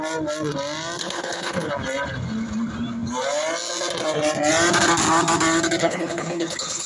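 Spinning car's engine revving hard with tyres screeching on tar as it spins, the revs climbing about halfway through and then held steady and high.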